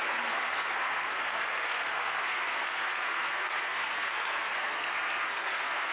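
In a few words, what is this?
audience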